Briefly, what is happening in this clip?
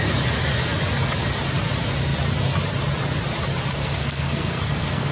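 A steady low engine hum, like a motor vehicle running nearby, over an even background rush.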